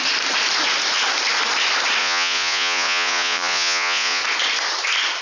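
A church congregation applauding: steady clapping that dies away near the end.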